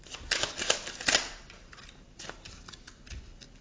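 Tarot cards being handled and shuffled off-table: a quick run of sharp flicks and riffles in the first second and a half, then a few fainter clicks.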